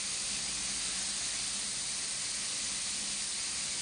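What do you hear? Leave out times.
Steady hiss of air in a powder-coating booth during cleaning for a colour change: a compressed-air lance blowing down the booth floor, with the booth's extraction fan humming underneath.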